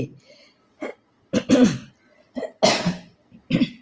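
A person coughing and clearing their throat several times in short, separate bursts, the loudest about three seconds in.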